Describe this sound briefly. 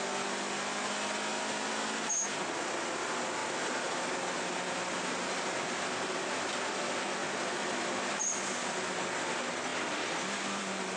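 Cabin sound of an Alfa Romeo 155 Turbo touring car at racing speed: the turbocharged engine running hard under steady wind and road noise.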